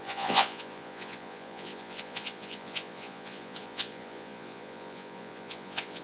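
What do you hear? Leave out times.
Small irregular clicks and scrapes of a small screwdriver turning the clamp screw of a plastic pluggable screw terminal to clamp a stepper-motor wire.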